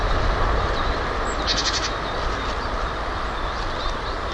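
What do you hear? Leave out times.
Steady outdoor rumble and hiss, with faint, short, high bird chirps scattered through it.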